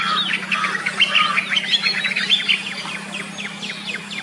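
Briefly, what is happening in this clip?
Many birds chirping and calling at once, short high notes overlapping one another.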